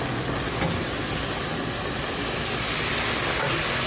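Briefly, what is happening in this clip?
Stew beef sizzling and bubbling in a pot as it cooks down to a thick gravy.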